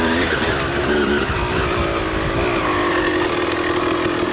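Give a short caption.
Suzuki RM250 single-cylinder two-stroke dirt bike engine under way on a trail.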